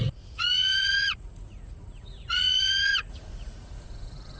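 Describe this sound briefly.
A rough, roar-like growl in three bursts.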